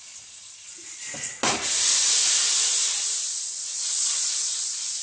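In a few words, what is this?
frying butter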